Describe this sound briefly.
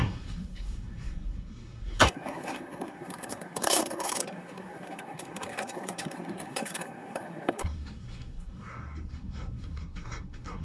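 A stacked front-load washer and dryer being shoved aside by hand: rumbling and scraping across the floor with scattered knocks.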